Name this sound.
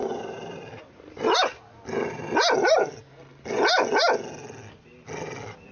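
dog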